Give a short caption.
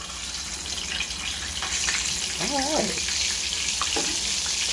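A flour-and-cornmeal-breaded porgy fillet sizzling in hot oil in a stainless steel skillet as it is turned over with a spatula and a spoon.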